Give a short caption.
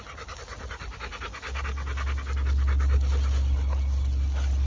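Rottweiler panting hard.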